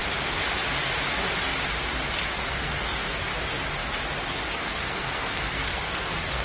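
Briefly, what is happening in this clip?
Heavy rain pouring steadily onto waterlogged paving and foliage: a dense, even hiss with a few sharper drop hits.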